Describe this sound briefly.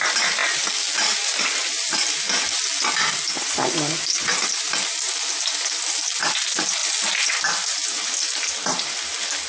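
Chopped aromatics dropped into hot oil in a stainless steel wok, sizzling with scattered crackles and pops.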